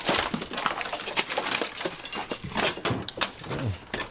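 Clattering and rustling of cardboard boxes, plastic and loose junk being picked up and tossed by hand, a run of short knocks and scrapes.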